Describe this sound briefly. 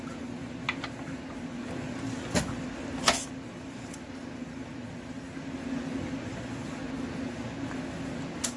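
Scattered clicks and knocks of a shotgun hull and the parts of a Lee Load-All II shotshell reloading press being handled, about eight in all, a couple of them a little drawn out, over a steady low hum.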